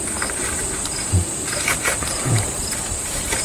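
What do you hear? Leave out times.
An electrical connector on the EBCM (the ABS brake control module) being worked loose and pulled by hand: a few faint scattered clicks and rattles, with a couple of soft low thumps. A steady faint high-pitched hiss runs underneath.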